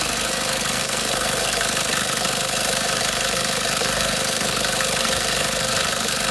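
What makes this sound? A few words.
diesel engine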